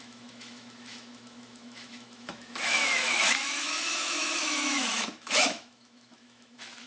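Cordless drill driving a 2-inch screw through plywood into a 2x4: a motor whine of about two and a half seconds, its pitch sagging as the screw bites and seats, then a brief second burst to snug it home.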